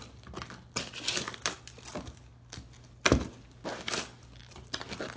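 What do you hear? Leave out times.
Heavy leather boots stamping on and crushing the pieces of an old tube radio, giving a string of irregular cracks, snaps and crunches.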